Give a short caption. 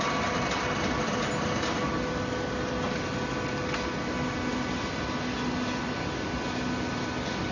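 Horizontal hydraulic baler running: a steady mechanical hum from its hydraulic power unit.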